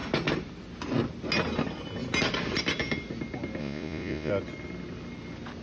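Steel brackets being handled, a series of sharp metallic knocks and clinks in the first three seconds, then quieter.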